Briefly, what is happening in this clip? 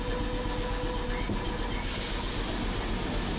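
Keifuku Mobo 621 tram running on the rails, heard from inside the cab: a steady rumble of wheels and running gear.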